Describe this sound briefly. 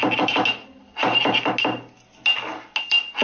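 Steel pestle pounding black peppercorns in a mortar.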